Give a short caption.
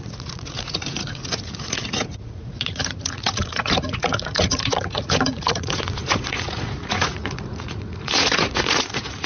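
Slime being squeezed and kneaded by hand, including foam-bead slime pressed in a bowl: dense runs of small crackles, pops and clicks that change in character as one slime gives way to another.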